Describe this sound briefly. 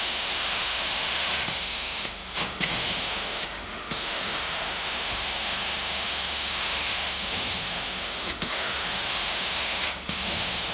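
Hot-water carpet extraction wand spraying and sucking water back up as it is pulled across carpet: a steady hissing rush of spray and vacuum airflow over a low machine hum. The hiss dips out briefly a few times.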